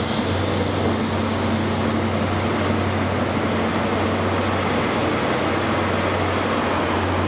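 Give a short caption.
First Great Western High Speed Train's Mark 3 coaches rolling slowly past along the platform.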